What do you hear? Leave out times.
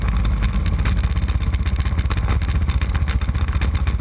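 A radio-controlled model Cessna's engine running, heard through the onboard GoPro's microphone as a loud, steady low rumble mixed with wind and airframe vibration.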